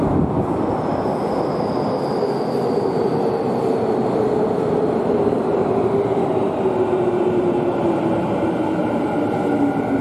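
Electric subway train pulling into an underground station and braking, its heavy running and wheel noise overlaid by a motor whine that falls steadily in pitch as it slows.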